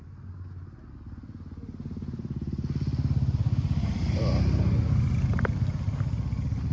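Motorcycle engine running as it approaches and passes, its low pulsing rumble growing louder about one and a half seconds in and easing off slightly near the end.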